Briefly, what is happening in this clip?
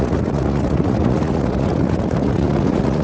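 Steady wind rush and engine noise of an Indian Chieftain V-twin motorcycle cruising at a constant speed, heard from a camera mounted on the bike with wind buffeting the microphone.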